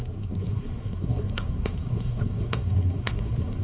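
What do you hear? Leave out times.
Wood fire crackling in a fireplace: scattered pops and snaps over a low rumble, fading in from silence and growing gradually louder.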